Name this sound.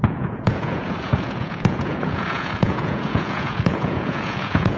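fireworks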